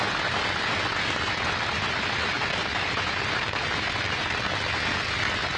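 A crowd applauding with steady, continuous clapping.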